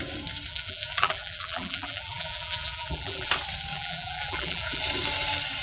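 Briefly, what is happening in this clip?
Cauliflower florets and onion sizzling in melted margarine in a saucepan, with clicks and scrapes of a slotted spatula pushing more of them off a baking tray.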